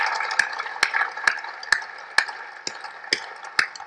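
Audience applause fading away, with a few loud claps standing out at an even pace, about two a second.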